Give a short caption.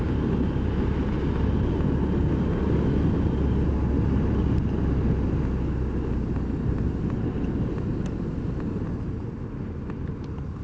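BMW R1200 R's air/oil-cooled boxer twin running under wind and road rush while riding.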